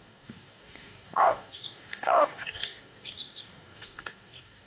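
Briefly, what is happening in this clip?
Chicks peeping.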